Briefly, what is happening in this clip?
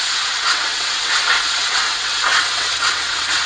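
Sound decoder of a PIKO N-scale BR 82 model steam locomotive playing its running sound.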